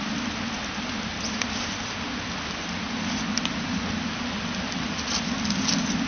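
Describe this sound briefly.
Dry tinder and a bundle of thin twigs rustling and crackling as a small campfire is being lit.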